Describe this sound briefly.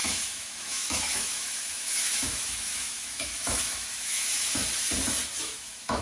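Chicken pieces sizzling in a thick onion, tomato and spice curry sauce in a pan while a utensil stirs and scrapes them, knocking against the pan many times.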